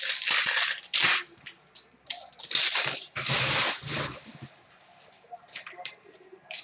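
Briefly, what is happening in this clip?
Trading cards handled by hand: a run of short sharp clicks and flicks, with several longer papery swishes as the cards are slid against one another and set down.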